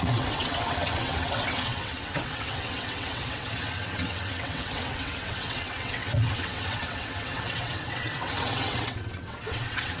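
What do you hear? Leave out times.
Kitchen tap running into a stainless-steel sink.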